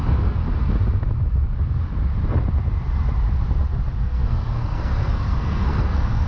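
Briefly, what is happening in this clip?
Motor vehicle on the move, heard from an on-board camera: a steady low engine drone with road and wind noise on the microphone.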